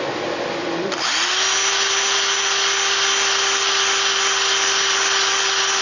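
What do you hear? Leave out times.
Electric drill spinning a hone in a valve-guide bore of an air-cooled Porsche 911 aluminium cylinder head. After a short hiss.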